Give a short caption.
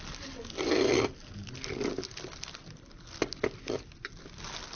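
Plastic zip-top bags of small trinkets crinkling and rustling as they are handled.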